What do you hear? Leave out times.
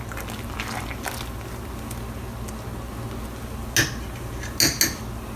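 Metal spoon clinking against the side of a stainless steel pot of boiling water while stirring.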